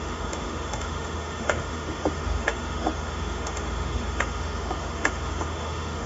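Computer mouse clicking: several sharp clicks at irregular intervals, over a steady low hum.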